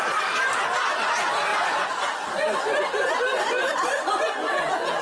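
Audience laughing, many voices overlapping in a steady, continuous wave of laughter.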